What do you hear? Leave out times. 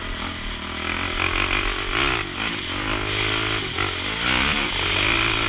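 Sport quad (ATV) engine running hard on a dirt track, revving up and down, its pitch climbing and dropping again and again, heard close from on board.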